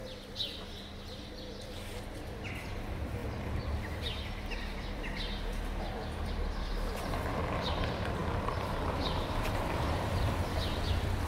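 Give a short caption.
A vehicle passing by.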